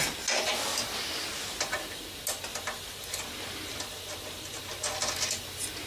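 Small metallic clicks and taps of hand tools and parts on a DeWalt DW733 thickness planer's housing while its slides are being taken out. The sharpest click comes about half a second in, and a quick run of clicks comes near the end.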